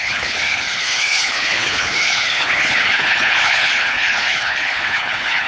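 A large flock of corellas calling all at once: a steady din of many overlapping calls.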